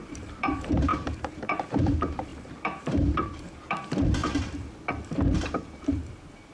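Ring and pinion gears of an 8¾-inch differential clicking and clunking as the gear set is turned back and forth by hand to roll marking compound onto the teeth, with metallic ringing ticks several times a second and heavier thuds about once a second. The clicking stops about six seconds in.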